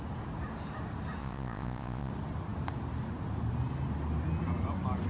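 Low outdoor background with faint distant voices, and a single short click about two and a half seconds in: a putter striking a golf ball.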